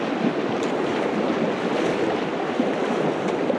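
Shallow mountain river rushing steadily over stones, heard from in the water as people wade across it barefoot.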